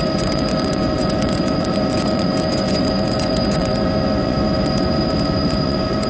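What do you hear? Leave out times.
Steady aircraft engine noise heard from on board: a constant drone with several unchanging whine tones above it and scattered faint crackles.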